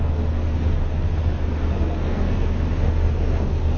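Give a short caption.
Cabin noise inside a moving battery-electric city bus: a steady low rumble with a thin steady whine above it and a hiss of tyres on the wet road.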